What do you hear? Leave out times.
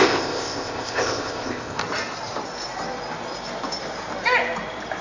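Team of draft horses pulling a weighted sled across a dirt track: hooves clip-clopping and harness gear clinking.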